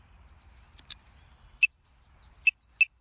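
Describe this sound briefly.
Sharp, loud clicks over a low, steady background noise.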